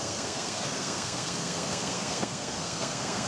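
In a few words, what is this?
river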